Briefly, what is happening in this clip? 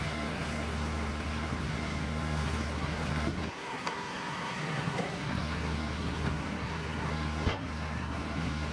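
Heavy diesel engines of a Liugong crawler bulldozer and a dump truck running steadily under load.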